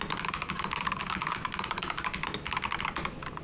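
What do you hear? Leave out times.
Akko 3098B mechanical keyboard with Akko CS Silver linear switches and PBT double-shot keycaps, factory-dampened with silicone foam in the case and EVA foam between plate and PCB, being typed on fast. The keystrokes clatter in long runs broken by short pauses, unprocessed.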